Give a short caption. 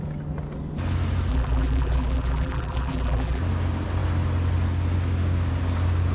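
Water sloshing along the hull of a small wooden sailing dinghy under way, over a steady low rumble.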